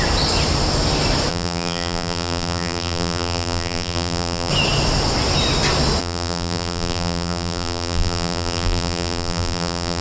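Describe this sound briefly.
Steady high-pitched drone of forest insects, with scattered short chirps and a low steady hum underneath.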